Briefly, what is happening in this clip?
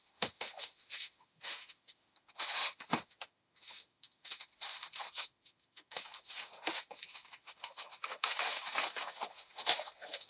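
Topps jumbo foil card packs being torn open and their wrappers crinkled: a long run of irregular ripping and rustling with many short loud rips.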